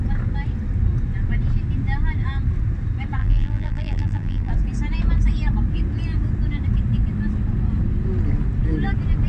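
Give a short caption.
Steady low road and engine rumble of a moving vehicle, heard from inside it, with faint indistinct voices over it.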